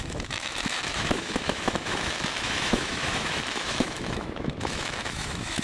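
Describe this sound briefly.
Aerial fireworks firing in a continuous barrage: shots launching and bursting in quick succession with crackling, and louder reports standing out now and then.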